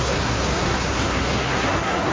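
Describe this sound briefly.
Ocean surf washing up a sandy beach.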